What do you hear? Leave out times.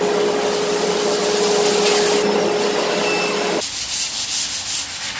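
Electric sander running on a pine board with a steady motor hum.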